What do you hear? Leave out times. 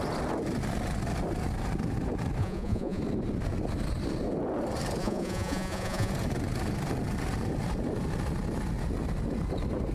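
Go-kart lapping a track, heard from a helmet-mounted camera: a steady rumble of wind on the microphone mixed with the kart running, with faint tones rising and falling as it speeds up and slows for corners.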